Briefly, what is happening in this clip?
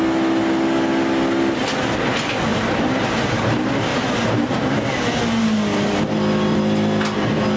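Alfa Romeo race car engine running hard under load, its pitch climbing steadily through the gears.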